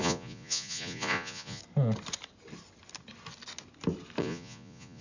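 Crinkling and tearing of protective plastic film and tape being peeled off a smart-speaker power adapter, with scattered sharp crackles.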